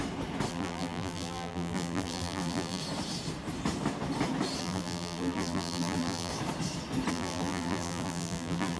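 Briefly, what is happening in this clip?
Sydney Trains double-deck electric passenger train passing close by: a steady rumble of wheels on rail with repeated clicks as the wheels run over rail joints.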